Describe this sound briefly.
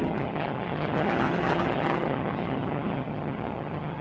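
Rolling rumble of demolition cutting charges going off on a collapsed steel bridge truss.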